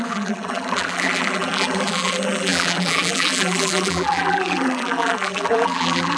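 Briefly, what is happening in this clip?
Several drift cars sliding one after another through a corner, engines revving up and down and tyres squealing.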